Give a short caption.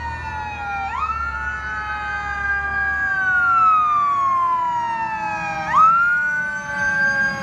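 Fire engine responding code 3, its siren wailing in repeated cycles that rise quickly and fall slowly.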